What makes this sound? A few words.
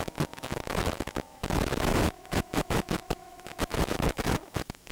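radio static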